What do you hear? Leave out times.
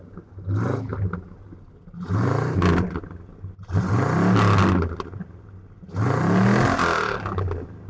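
1965 Pontiac GTO's 389 V8 with Tri-Power (three two-barrel carburettors) revved repeatedly through its dual exhaust. There are five long revs that climb and fall back, a spell of idling.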